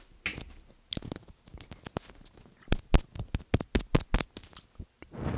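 Close-miked ASMR triggers: a small white object handled at the lips gives a quick run of sharp clicks and crackles, then about five seconds in gives way to a steady breathy rush of air blown at it right against the mic.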